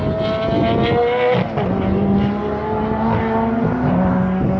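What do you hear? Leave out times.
Race car with a Suzuki Hayabusa inline-four motorcycle engine accelerating hard, its pitch climbing through the revs.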